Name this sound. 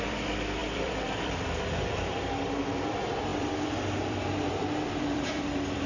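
truck engine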